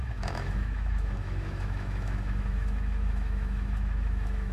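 Non-turbo 7.3-litre IDI V8 diesel in a 1991 Navistar bus, its revs dropping off from full throttle and settling into a steady low idle. A brief click comes about half a second in.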